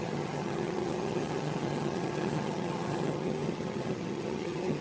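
Boat machinery running with a steady hum over a constant rushing noise.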